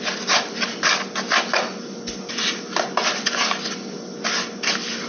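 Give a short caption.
Fish chunks being rolled and pressed in dry cornmeal breading, a gritty rubbing and scraping in short, irregular strokes, over a faint steady hum.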